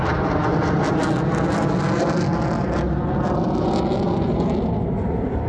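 Jet engine roar from a pair of Black Eagles T-50B aerobatic jets flying overhead: a loud, steady rumble with a crackling hiss that is strongest through the middle and eases off near the end.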